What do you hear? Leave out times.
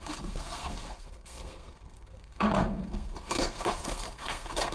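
Cardboard shipping box being opened by hand: tape cut with a folding knife, cardboard scraping, tearing and crinkling as the flaps are pulled open.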